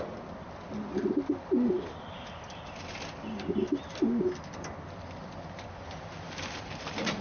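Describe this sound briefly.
Fantail doves cooing in repeated low bouts.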